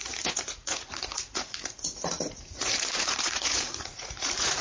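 Parcel packaging crinkling and crackling as it is handled and opened by hand. The crackles are scattered at first and thicken into a steady crinkle about three seconds in.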